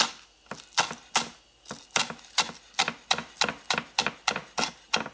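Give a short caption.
Kitchen knife slicing green onions on a wooden cutting board.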